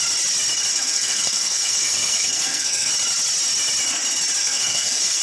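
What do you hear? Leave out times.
Sawmill engine running loud and fast.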